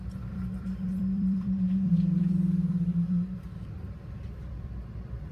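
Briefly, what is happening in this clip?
MBTA diesel commuter train heard from inside a passenger coach as it slows into a station.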